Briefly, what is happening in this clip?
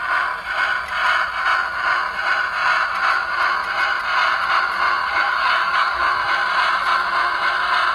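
Digitally sampled steam exhaust chuffs from an ESU LokSound decoder, played through a tiny Sugar Cube speaker in an N scale brass Santa Fe 4-8-4 model locomotive.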